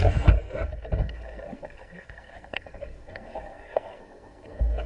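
Muffled underwater sound from a GoPro in its waterproof housing moving through the water: a rush of bubbling and sloshing at the start, then dull low thumps and a few sharp clicks, with a louder thump near the end.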